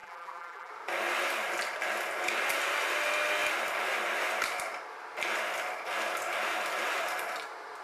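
Small electric grinder grinding roasted acorns into powder, switched on twice: a burst of about four seconds, a short pause, then a second burst of about two seconds.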